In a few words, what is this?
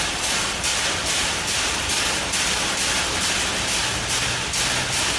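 cage bars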